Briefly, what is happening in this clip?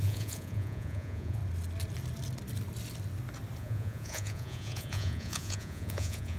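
Leaves of a potted vegetable plant being handled: soft rustles and scattered clicks over a low, steady rumble.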